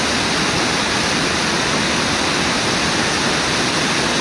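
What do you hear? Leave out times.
Steady rush of water pouring over Brooks Falls, a wide river waterfall, unbroken and even throughout.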